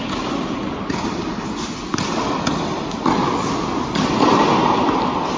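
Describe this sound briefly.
Tennis balls struck by rackets and bouncing on an indoor hard court during a baseline rally: repeated sharp hits at an irregular pace, echoing in a large hall.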